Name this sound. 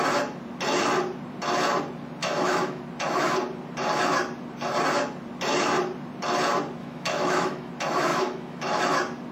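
file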